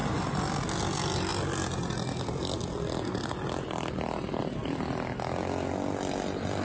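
A pack of motorcycles racing on a dirt oval, several engines running hard together at high revs, their pitches rising and falling as the bikes pass.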